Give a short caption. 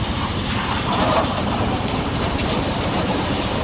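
Car wash tunnel machinery running steadily: a constant motor hum under a rushing, hissing noise, with a few short knocks along the way.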